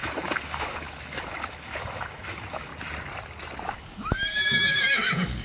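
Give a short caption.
Floodwater gushing and splashing out of a pump's discharge pipe.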